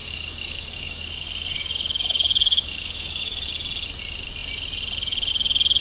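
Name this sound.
insects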